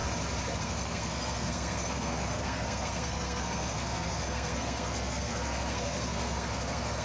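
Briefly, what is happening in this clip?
Engine-driven power rice thresher running steadily while threshing, its engine and spinning drum giving a continuous, even mechanical hum.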